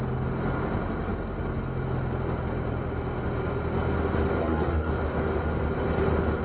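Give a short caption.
Diamond DA40's engine and propeller droning steadily in the cockpit on landing approach.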